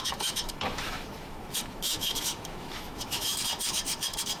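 A hand tool working the pulse pump's mounting hardware against the metal bracket: runs of quick scraping clicks, stopping and starting several times.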